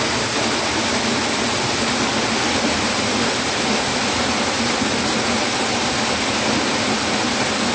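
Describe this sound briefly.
Steady rushing of a rocky mountain stream, running evenly throughout.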